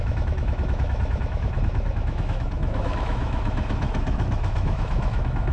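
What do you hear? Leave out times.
Fishing boat's engine running steadily.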